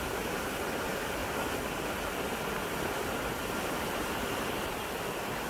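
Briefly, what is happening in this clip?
Steady rush of wind and tyre-on-asphalt noise from a vehicle travelling at speed.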